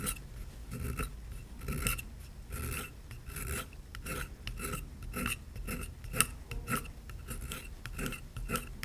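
Hand skiving blade shaving curls off the back of vegetable-tanned leather on a granite slab: a run of short, dry scraping strokes, about one and a half a second. The leather is being thinned toward the fin edges, down to about the thickness of paper.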